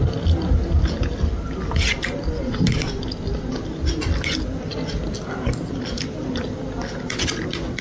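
Soft, close-up chewing of a mouthful of durian sticky rice with coconut cream, low and quiet. Near the end a metal spoon clicks a few times against the plastic takeaway box.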